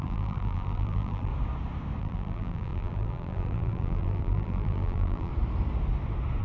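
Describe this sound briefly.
Road traffic with heavy vehicle engines running steadily.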